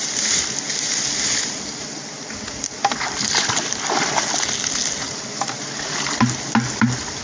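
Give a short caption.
Swarm of wild honeybees buzzing around their exposed, smoked comb.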